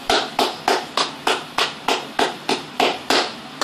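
A person clapping their hands about a dozen times in a steady rhythm of roughly three claps a second, stopping just before the end.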